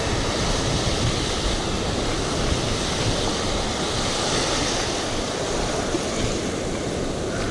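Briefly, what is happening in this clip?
Ocean surf breaking and washing up the sand, with wind buffeting the microphone.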